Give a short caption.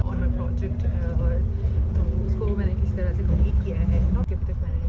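Inside a moving bus: the steady low rumble of the engine and road.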